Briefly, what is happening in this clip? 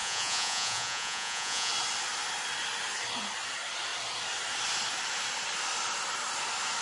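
Electric hot-air brush (a 3-in-1 drying, straightening and styling brush) blowing steadily with a thin steady hum under the rush of air. The rush swells slightly now and then as the brush is worked through the hair.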